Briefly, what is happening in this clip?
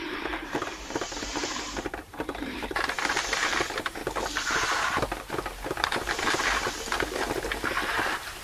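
Rustling and scraping of household objects handled close to laptop microphones: pages riffled and a rough textured sheet rubbed by hand, layered into a dense crackling patter. It starts thin and broken.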